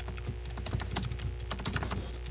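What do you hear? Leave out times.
Irregular light clicks and taps over a low steady hum.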